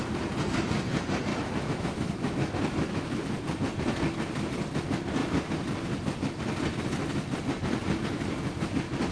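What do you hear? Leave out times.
Freight train cars, tank cars and boxcars, rolling past: a steady, loud rumble of steel wheels on the rails, with clicking as the wheels cross the rail joints.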